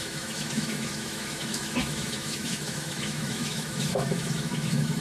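Kitchen tap running into a stainless steel sink as raw chicken wings are rinsed by hand under the stream. Two brief knocks come about two and four seconds in.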